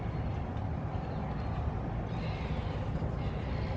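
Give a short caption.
Steady low rumbling outdoor noise, with a few faint light clicks now and then.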